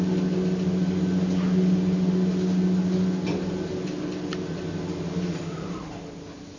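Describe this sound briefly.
Schindler Smart 002 machine-room-less traction elevator in travel: a steady drive hum with a few light clicks.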